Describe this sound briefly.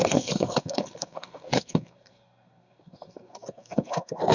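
Trading-card packaging and plastic card holders being handled: intermittent scraping, crinkling and clicks as a box is opened and cards are taken out.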